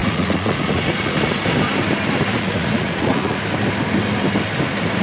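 KSRTC Sarige bus running at speed, heard from inside the cabin: a steady low engine hum under an even wash of road noise.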